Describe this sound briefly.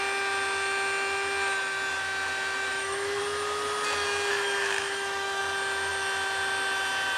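Router in a router table running a profile bit while a board is fed past it, a steady high motor whine that shifts slightly in pitch a few times as the bit cuts.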